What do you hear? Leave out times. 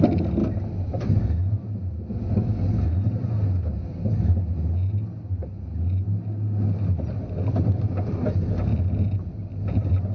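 Off-road vehicle crawling slowly up a rocky climb, its motor running steadily and swelling in stretches under load.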